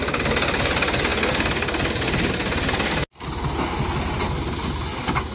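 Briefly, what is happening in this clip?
Sonalika tractor's diesel engine running with an even low beat.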